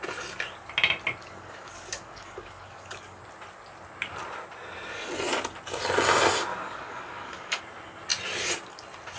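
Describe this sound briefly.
Eating sounds: frequent sharp clicks of chopsticks and spoons against bowls, and several noisy noodle slurps.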